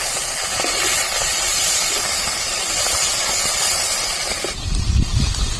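Malgi fish sizzling steadily in hot oil in an iron kadhai as they are turned, with a few faint spoon clicks. About five seconds in the sizzle drops away, leaving a quieter low rumble.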